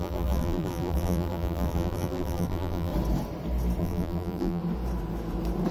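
Custom cross-XY 3D printer printing: its stepper motors and gantry whir and rattle as the print head moves quickly about the bed, over a steady low rumble.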